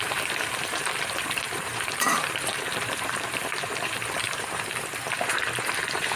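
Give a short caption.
A whole marinated chicken deep-frying in hot refined oil in an aluminium kadai: steady sizzling and crackling.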